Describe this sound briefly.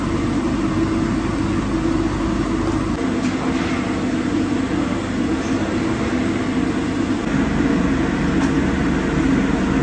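Steady roaring kitchen noise, the fire under the big cast-iron kazan, its tone shifting abruptly several times.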